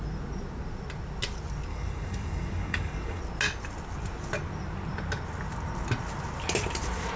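Scattered small clicks and taps of gloved hands handling a cable modem's circuit board with its finned metal heatsink, one sharper click a little under halfway through, over a steady low background rumble.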